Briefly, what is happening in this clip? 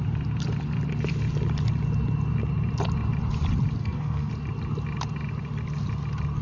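Hands digging and scooping wet mud and muddy water: scattered wet slaps and clicks.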